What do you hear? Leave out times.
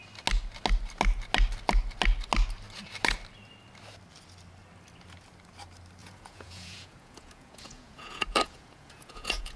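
Kindling being split with a knife on a wooden board.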